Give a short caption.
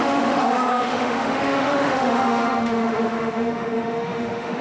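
Several sports-prototype race cars (CN class) running at racing speed, their overlapping engine notes rising and falling in pitch as they pass, with the level swelling and fading with each pass.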